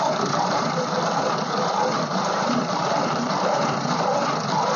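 Small hand-cranked generator from a school science kit being turned steadily, its plastic gears giving a faint rattling whir as it drives current through a resistor coil to heat it.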